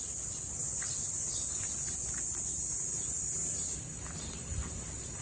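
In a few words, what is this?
insects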